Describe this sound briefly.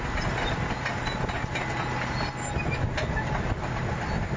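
Caterpillar crawler bulldozer's diesel engine running steadily under load while it tows an implement, with the clatter of its steel tracks.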